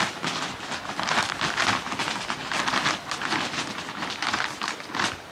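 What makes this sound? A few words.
plastic bag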